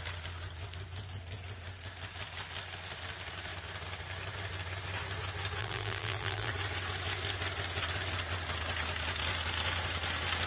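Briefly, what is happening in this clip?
388 small-block Chevrolet V8 with open upright exhaust stacks, running near idle in a garden-tractor rat rod as it drives slowly.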